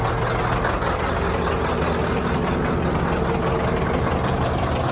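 Scania V8 diesel truck engine idling steadily.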